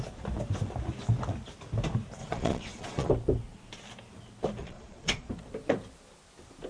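Footsteps on wooden decking, a run of low thumps two or three a second, followed by a couple of sharp clicks of a door being handled.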